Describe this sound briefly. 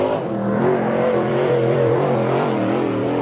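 Dirt late model race cars' V8 engines running hard around a dirt oval, the pitch rising and falling as they accelerate and lift through the laps.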